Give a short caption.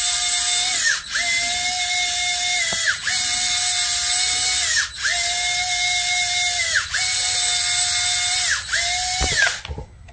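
Electric motors and plastic gears of a motorized Lego Technic material handler running.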